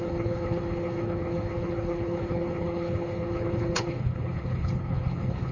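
Tractor engine running steadily under load, heard from inside the cab as the grain cart's auger unloads shelled corn into a semi trailer. A steady two-note tone sounds until about three and a half seconds in and stops with a click.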